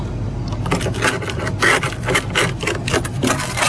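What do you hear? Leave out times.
Thick freezer frost being scraped off the inside wall of a chest freezer with a plastic scraper: rapid scraping strokes in dense runs, with brief pauses between runs.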